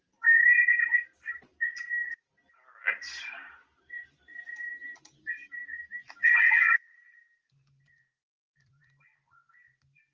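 A person whistling a string of short notes, with the loudest note about six and a half seconds in.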